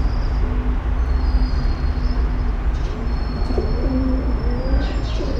Cluj-Napoca, centre, backyard - Cluj-courtyard-ambient
Sound of the morning city center from the courtyard of Casa Municipala de Cultura